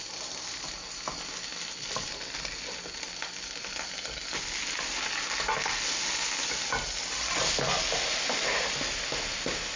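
Korean seafood pancake (haemul pajeon) sizzling in a frying pan, with wooden spatulas scraping and tapping the pan as it is lifted and flipped. The sizzle grows louder from about five and a half seconds in, once the pancake is turned over.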